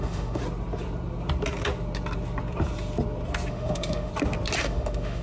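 Scattered clicks and knocks of kitchen utensils being handled on a counter, the loudest a sharp knock about four and a half seconds in, over a steady low hum.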